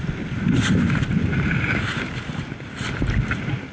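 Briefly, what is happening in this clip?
Boots scuffing and crunching through dry leaf litter while a stuck dirt bike is handled and pushed.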